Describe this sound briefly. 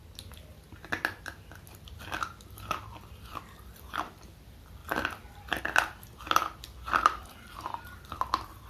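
Close-miked slate pencils being bitten and chewed: a run of short, gritty crunches.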